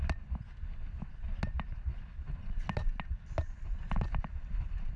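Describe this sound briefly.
Mountain bike ridden fast down a dirt singletrack: a steady low rumble of wind on the microphone, with frequent, irregular sharp rattles and knocks from the bike jolting over roots and bumps.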